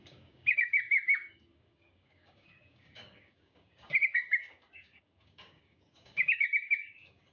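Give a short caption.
Yellow-vented bulbul calling in repeated bubbly, chattering phrases, which the uploader gives as a female calling for a male.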